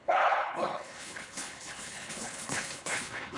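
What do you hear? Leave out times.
Wire fox terrier barking.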